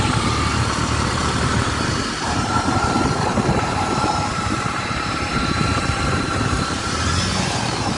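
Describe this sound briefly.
Motorcycle engine running while riding, heard from on the bike, its pitch slowly rising and falling with speed over a steady rushing road and wind noise.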